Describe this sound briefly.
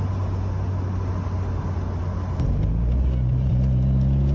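Ford Sierra RS Cosworth's turbocharged 2.0-litre four-cylinder engine on the road.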